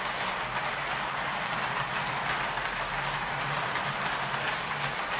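HO-scale model trains running on the layout's track: a steady rolling rush of metal wheels on rail with a low motor hum underneath.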